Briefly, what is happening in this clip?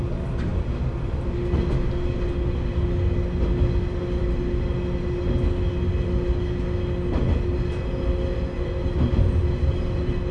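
Diesel railcar under way: a steady engine drone with wheel-and-rail rumble and occasional sharp clicks from the track.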